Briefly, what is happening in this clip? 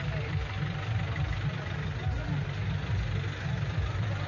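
A lorry's engine running slowly close by, a steady low rumble, with a crowd's voices over it.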